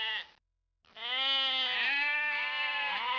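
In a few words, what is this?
sheep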